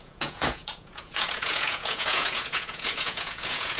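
A cardboard box being unpacked: a single knock about half a second in, then continuous crinkling and rustling of packaging as the contents are pulled out.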